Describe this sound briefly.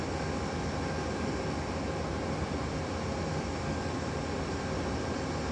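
Amtrak passenger train standing still with its locomotive and on-board equipment running: a steady hum overlaid with a constant high whine.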